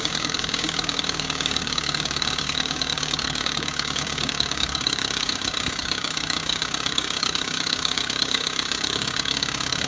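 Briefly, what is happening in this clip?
1964 Johnson 40 hp two-stroke outboard motor running steadily in a test barrel, with the water churning in the barrel. It has just been serviced with a new head gasket and a renewed water pump impeller and housing.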